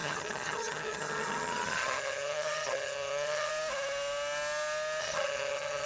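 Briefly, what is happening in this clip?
Ferrari F2007's 2.4-litre V8 Formula One engine, recorded onboard.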